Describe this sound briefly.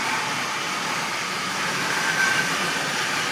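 Model railway trains running on metal track: a steady whir of small electric motors and wheels on the rails, with a high motor whine that rises and fades.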